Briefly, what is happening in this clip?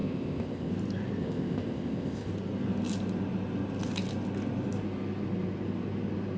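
Roasted chestnut shells being cracked and peeled by hand, with scattered crisp clicks and crackles of the brittle, charred shell breaking away, over a steady low hum.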